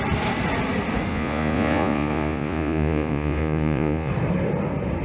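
A formation of Snowbirds CT-114 Tutor jet trainers flying over, making a loud steady jet-engine noise. It peaks about one and a half seconds in and eases slightly after.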